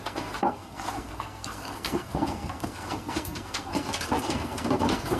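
Dogs' claws clicking and paws tapping on wooden deck boards as several dogs move about, in an irregular patter with a sharper knock about half a second in.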